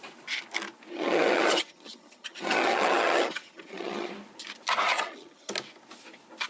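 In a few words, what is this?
magnetic balls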